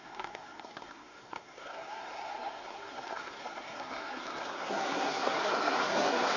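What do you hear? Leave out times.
A heavy radio-controlled four-wheel robot plunges into a pond with a loud splash.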